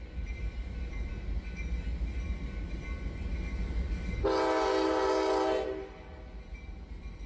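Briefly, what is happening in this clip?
Norfolk Southern GP38-3 diesel locomotive approaching and passing, its rumble building, while its multi-note horn sounds two long blasts, a short one and a final long one: the standard grade-crossing signal. Freight cars roll by behind it, clicking over the rail joints.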